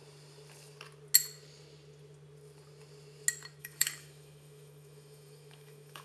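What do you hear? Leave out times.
A metal spoon clinking against a funnel as salt is pushed through it into a bottle of dish soap: about five sharp clinks at irregular intervals, over a steady low hum.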